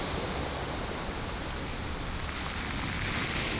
太麻里海岸, Taimali Township - Waves
Waves, at the beach